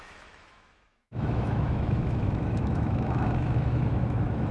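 Concert applause fading out over the first second, then a short silence. After that a steady low rumble with a hum starts abruptly and holds at an even level.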